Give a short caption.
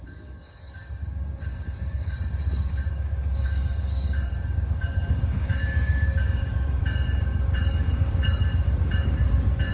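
Amtrak GE Genesis diesel locomotive and passenger train passing close by: a heavy, loud rumble of engine and wheels that builds and holds.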